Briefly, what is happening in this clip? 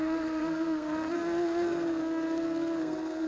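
ZMR250 racing quadcopter's four brushless motors and propellers, picked up by its onboard camera, running as a steady high whine.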